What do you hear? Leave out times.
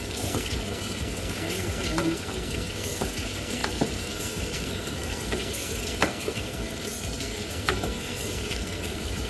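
Food frying in pans on a stovetop, a steady sizzle. A wooden spatula stirring pasta scrapes and knocks against a stainless-steel pan, making scattered sharp ticks.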